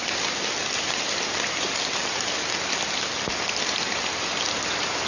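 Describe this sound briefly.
Steady rain falling, a dense even hiss sprinkled with many sharp drop ticks.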